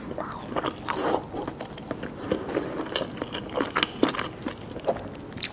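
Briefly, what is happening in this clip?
Person eating with mouth sounds.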